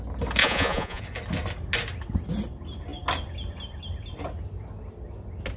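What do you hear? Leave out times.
Manual chain hoist on a gantry being hand-pulled.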